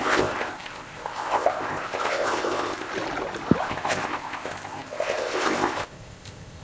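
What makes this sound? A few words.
river water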